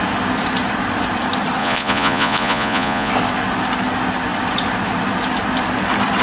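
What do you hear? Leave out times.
Kitchen cooking sounds: a utensil stirring and scraping food in a pan with rapid, irregular crackling and clicking, over a steady low hum.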